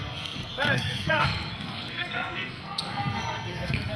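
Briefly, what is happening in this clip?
A basketball being dribbled on a hardwood gym floor during a game, under a steady background of indistinct voices from players and onlookers in a large hall.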